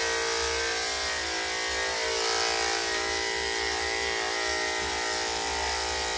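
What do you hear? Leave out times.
Corded electric dog clippers with a #10 blade running in a steady buzzing hum while shaving a Yorkshire Terrier's body coat.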